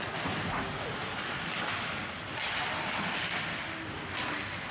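Ice hockey skates scraping the ice in several short bursts, with sticks knocking on the ice and puck.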